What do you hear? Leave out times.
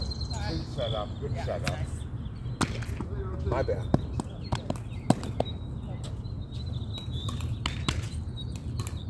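Pickleball paddles striking a plastic ball in a doubles rally: sharp pops at uneven intervals.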